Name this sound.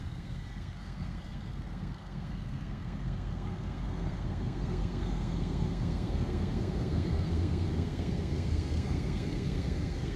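freight train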